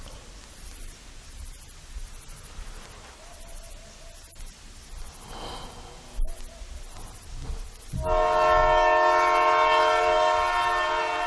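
Steam locomotive whistle blowing one long blast that starts about eight seconds in, over a low rumble of the train; a sharp click sounds shortly before the whistle.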